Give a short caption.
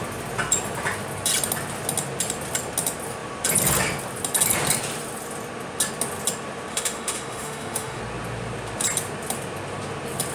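Interior of a Scania K320UB city bus under way: steady engine and driveline hum with a thin whine.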